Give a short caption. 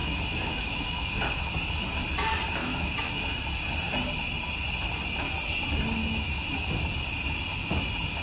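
USATC S160 2-8-0 steam locomotive hauling its train up a steep gradient: a steady steam hiss over a low rumble, with occasional sharp clicks.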